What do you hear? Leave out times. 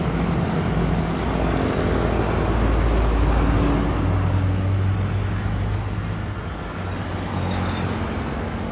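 Busy road traffic: motorcycles, trucks and buses passing, with engines running and tyres on the road.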